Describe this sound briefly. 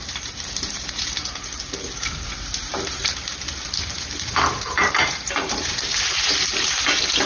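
Whole scored tinda (round gourds) sizzling in hot oil, ghee and cumin in a stainless steel pan as they are set in one by one, with scattered knocks as they land.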